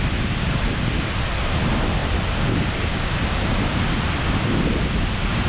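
Skógafoss waterfall's steady rush of falling water, with wind buffeting the microphone.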